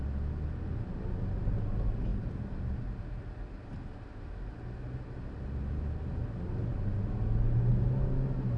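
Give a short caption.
Car engine and road noise heard from inside the cabin.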